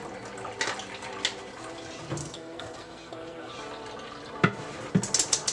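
Blended fruit juice pouring from a blender jar into a fine-mesh metal strainer over a plastic container, with a few single clinks. About four and a half seconds in, the strainer is shaken against the container, a rattle of quick even knocks, four or five a second.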